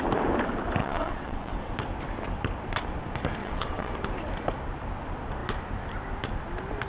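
A football being kicked and bouncing on a tarmac court: a string of short, sharp thuds at irregular spacing, the loudest about two seconds in and again shortly after.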